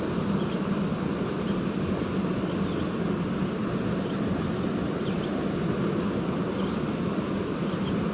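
Steady outdoor rushing noise with a constant low hum running through it, and a few faint high chirps.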